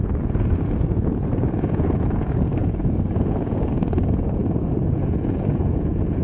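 AH-64A Apache attack helicopter flying by, its four-blade main rotor and twin turboshaft engines running at a steady loudness.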